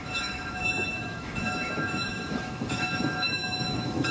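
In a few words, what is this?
steam whistle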